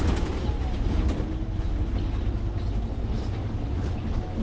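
Cabin noise of a Scania OmniLink three-axle bus under way: a steady low rumble from its diesel engine and drivetrain with road noise, and a few light rattles in the first second or so.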